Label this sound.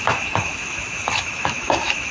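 fork stirring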